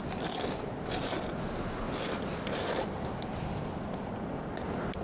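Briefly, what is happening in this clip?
A screw-on gas canister camping stove being handled, fitted and lit: irregular sharp clicks and short scrapes of metal parts.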